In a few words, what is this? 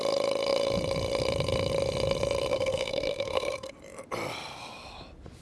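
burp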